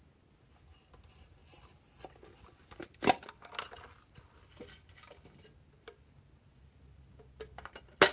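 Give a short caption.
Slime ingredients being handled and poured from plastic containers into a glass dish.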